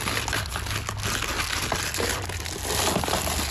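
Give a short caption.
Cardboard box and paper packaging being handled and opened by hand.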